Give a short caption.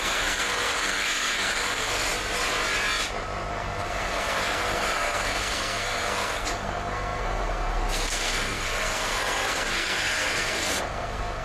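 Electric bench buffing motor running with a cloth buffing wheel, while a clear plastic Toyota Corolla GLI headlight lens is pressed against the spinning wheel: a rubbing hiss over the motor's steady hum.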